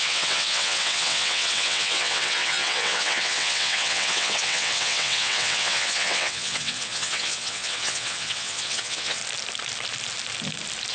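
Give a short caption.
Shemaya fish pan-frying in hot oil with a dense, crackling sizzle; the fish are fried through and crisp, almost done.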